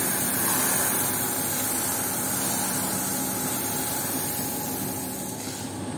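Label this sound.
pressure washer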